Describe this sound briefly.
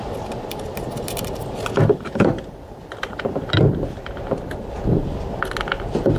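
Mostly near silence, broken by a few faint, short clicks and taps: a screwdriver driving the screws that fasten an hour meter to a plastic engine air-filter cover, and the cover being handled.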